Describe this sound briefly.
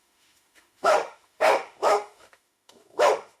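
Dog barking.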